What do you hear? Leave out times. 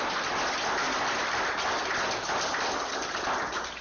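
Applause from a church congregation.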